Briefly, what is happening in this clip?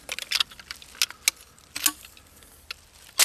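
Sectioned metal tent pole being unfolded and its sections snapped together: a series of sharp metallic clicks and clacks.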